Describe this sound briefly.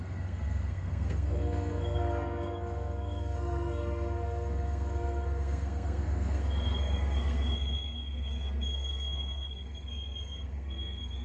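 Metra commuter train passing close by, sounding its horn in three blasts, the last the longest.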